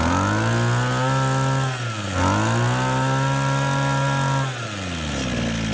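Used Japanese two-stroke brush cutter engine on a test run, revved up to full speed twice. Each rev is held for about two seconds, with a brief dip between them, and the engine falls back to a steady idle near the end.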